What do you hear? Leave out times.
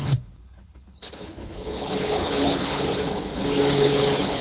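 Starq W8 electric high-pressure washer running, its pump motor humming in swells while the water jet hisses and beats against the car's window glass, heard from inside the car's cabin.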